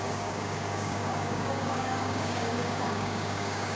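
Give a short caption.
Aquarium filtration equipment running: a low steady hum with a few fixed tones above it and an even hiss.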